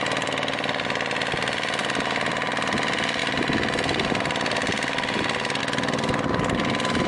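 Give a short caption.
Kubota ZT155 power tiller's single-cylinder diesel engine running steadily as the tiller pulls its trailer through sticky mud, with occasional knocks.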